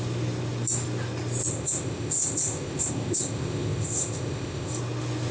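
Grooming scissors snipping a dog's facial hair: about nine short, quick snips at uneven intervals, starting about half a second in.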